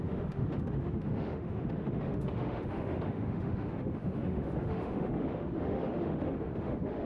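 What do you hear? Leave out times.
Wind buffeting the microphone.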